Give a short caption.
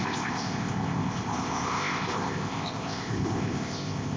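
Infant long-tailed macaque crying in distress.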